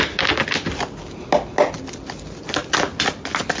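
A deck of tarot cards being shuffled by hand: a string of sharp card clicks and flicks, a few louder snaps in the first two seconds, then a quick run of lighter clicks near the end.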